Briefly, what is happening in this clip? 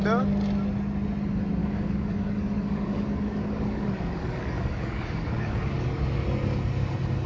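Car engine cruising at highway speed, heard from inside the cabin as a steady drone with tyre and road noise.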